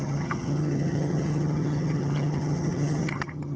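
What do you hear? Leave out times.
Jeep Wrangler's engine running while driving, its pitch slowly falling and rising with speed, over a steady hiss of tyres on the wet road. The sound breaks off abruptly a few times.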